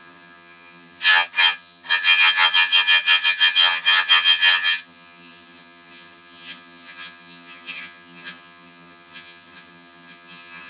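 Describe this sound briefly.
Utensils clinking against dishes: two knocks.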